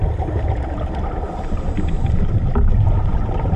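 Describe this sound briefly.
Muffled underwater rumble picked up through a camera's waterproof housing on a scuba dive.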